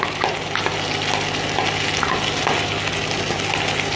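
Diced potatoes and mutton keema frying in a little oil in a non-stick pan: a steady sizzle, with scattered sharp clicks of a spoon against the pan and bowl, the loudest right at the start as the potatoes are tipped in.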